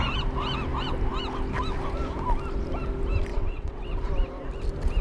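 A flock of birds calling, many short notes that rise and fall in pitch and overlap, thinning out after about three seconds, over a steady low hum.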